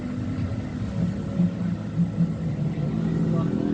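A motor vehicle engine running steadily, a low-pitched drone that wavers slightly in pitch.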